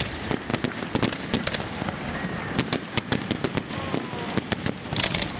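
Aerial fireworks bursting in quick, irregular succession: many sharp bangs with crackling in between.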